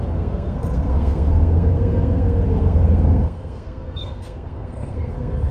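Inside a moving city bus: a steady low rumble of the engine and road. It turns quieter a little past halfway.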